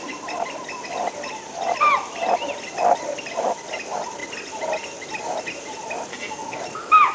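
Male leopard sawing: a run of rasping grunts, about two a second, the call that tells rival males and possible mates he is around. Spotted deer (chital) answer twice, about one and a half seconds in and near the end, with a sharp whistling alarm call.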